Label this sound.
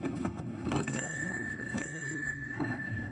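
bicycle bell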